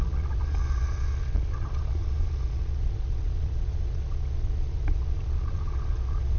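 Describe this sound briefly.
A steady low electrical hum that does not change.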